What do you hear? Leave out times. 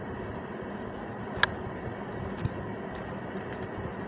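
Handling noise of the plastic parts of a vlogging kit's grip stand being fitted together.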